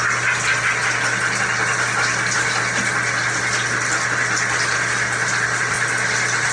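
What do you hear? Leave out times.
Steady rush of water running into a bathtub over a constant low hum.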